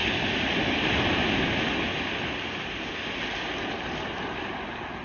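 Sea surf: a wave breaks at the start, and its foam washes up a pebble beach, the rushing noise easing off gradually.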